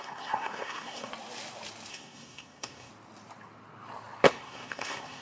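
Hands digging into wet mud and soil at a crab burrow, breaking through twigs and roots with scattered sharp snaps and knocks. The loudest is a single sharp snap about four seconds in.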